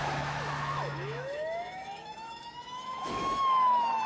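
Police car siren wailing: one long rise in pitch, then a slow fall. A short rush of noise comes near its peak, about three and a half seconds in.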